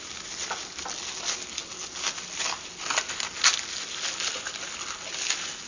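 Plastic cling film crinkling and crackling as it is peeled off cut cucumber halves, in irregular crackles with the sharpest about three and a half seconds in.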